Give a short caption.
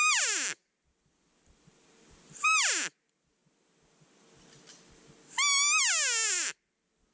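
Elk cow calls.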